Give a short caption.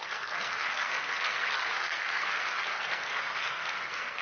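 Audience applauding.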